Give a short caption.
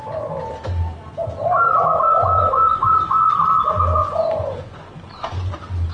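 Several caged doves cooing over one another.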